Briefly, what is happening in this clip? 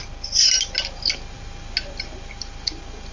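Hand tube-flaring tool being handled and loosened after flaring a stainless steel tube.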